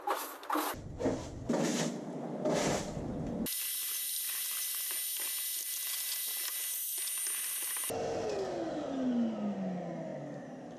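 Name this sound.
broom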